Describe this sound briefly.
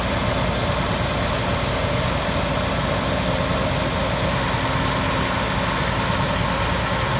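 Diesel engine of a 1995 International 4900 tandem-axle dump truck running steadily while the raised dump bed is lowered on its hydraulic hoist.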